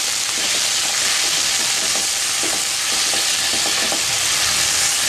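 Chopped tomatoes and onions sizzling steadily in hot oil in a non-stick pan, stirred with a wooden spatula that scrapes and lightly taps against the pan now and then.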